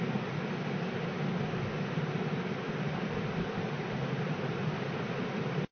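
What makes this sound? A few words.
background noise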